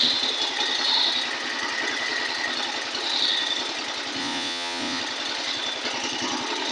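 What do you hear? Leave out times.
Boat motor running steadily with water rushing past the hull.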